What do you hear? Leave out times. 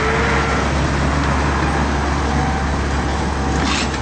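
Grimme Tectron 410 self-propelled potato harvester and a New Holland tractor with its trailer running together under load: a steady, heavy diesel drone with machinery rattle. A few sharper knocks break through.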